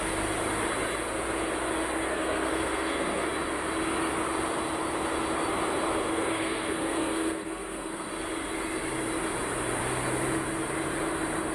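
Jet engines of a Boeing twin-jet airliner at take-off thrust during lift-off and climb-out, a loud, steady roar with a steady hum in it. The roar cuts off suddenly near the end.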